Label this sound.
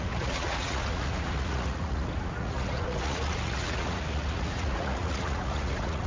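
waves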